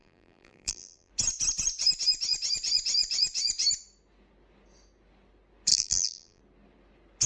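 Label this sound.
sunbird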